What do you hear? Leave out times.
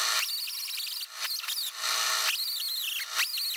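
Right-angle die grinder with a small sanding disc, sanding an oak screwdriver handle: a high whine in repeated short bursts as the trigger is pulsed, the pitch dipping and recovering as the disc bites the wood.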